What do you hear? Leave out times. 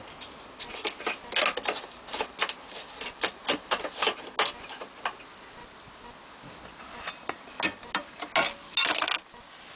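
Clicks, taps and metallic rattles of an HMV Model 102 portable gramophone's metal fittings being handled.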